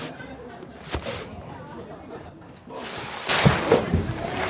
automatische wasserskianlage, nachmittags
hier: vorbereiten der ski auf der absprungmatte
soundmap nrw - sound in public spaces - in & outdoor nearfield recordings